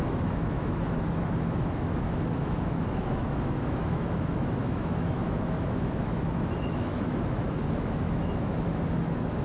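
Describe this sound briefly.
Steady low hum and rumble of train station ambience, with a faint steady tone above it; the hum swells and eases at times.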